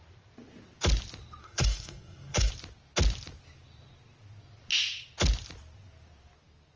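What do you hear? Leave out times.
A series of seven sharp, loud thuds at uneven intervals.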